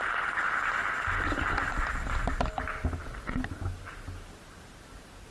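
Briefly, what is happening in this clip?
Audience applauding.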